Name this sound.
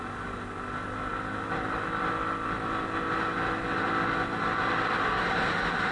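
motorcycle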